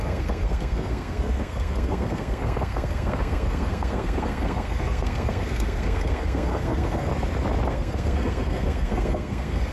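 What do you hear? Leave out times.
Wind buffeting the microphone over the low rumble of a 1979 Corvette's 350 V8 and its tyres, heard from inside the cabin while cruising at steady speed.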